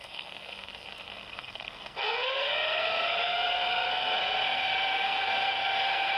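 Low static hiss from a Kraco Mayday CB radio's speaker. About one and a half seconds in, a loud whine cuts in, rises in pitch and settles to a steady tone. This is interference from the car's air-conditioning fan motor picked up by the receiver, which has no noise blanker.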